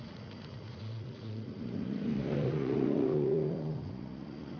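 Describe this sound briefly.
A passing motor vehicle's engine.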